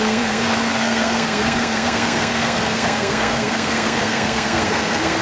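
Steady rush of the Nachi waterfall, with the tail of a long held chanted note that fades out about halfway through.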